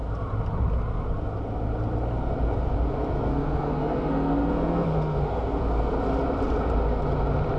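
Renault Mégane RS265's turbocharged 2.0-litre four-cylinder engine under way, heard from inside the cabin over a steady rumble of tyre and road noise; its note climbs through the middle and drops back to a lower pitch about two-thirds of the way through.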